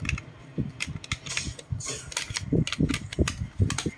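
Hard disk enclosure casing being handled and its cover pressed and snapped shut by hand. It gives many sharp, irregular clicks and knocks.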